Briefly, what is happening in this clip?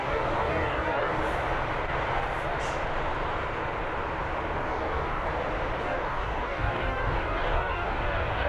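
Boeing 787-9's GEnx-1B turbofan engines running as the airliner taxis onto the runway and rolls away for departure: a steady, dense jet roar.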